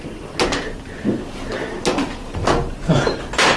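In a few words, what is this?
knocks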